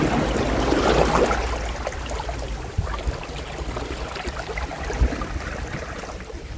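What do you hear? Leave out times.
Small waves washing against the shore, rising and falling in slow swells, with wind rumbling on the microphone.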